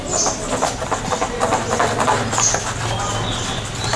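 A small whisk stirring thick gram-flour batter in a steel bowl, with irregular clinks and scrapes against the metal.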